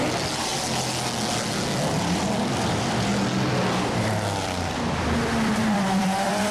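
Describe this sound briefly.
IndyCar race cars passing at speed one after another, their turbocharged V8 engines rising and falling in pitch as each goes by, with no break in the noise.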